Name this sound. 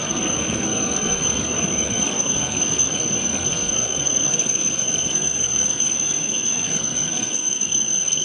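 train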